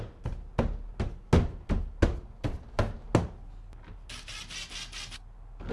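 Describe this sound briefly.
Plastic door panel being fitted back onto a Toyota 4Runner front door.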